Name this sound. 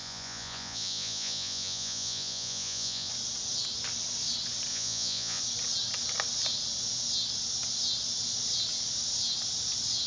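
insects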